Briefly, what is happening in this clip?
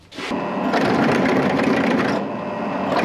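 Drill press boring into a polished steel fitting held in a vise.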